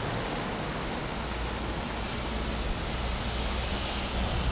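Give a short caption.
Street traffic on a snowy city road: a steady rush of tyres and engines, with the low rumble of vehicles swelling and fading as they pass several times.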